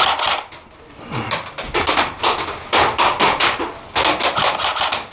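Airsoft gunfire: several rapid bursts of sharp shots echoing in a small concrete room.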